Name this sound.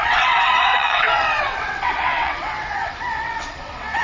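rooster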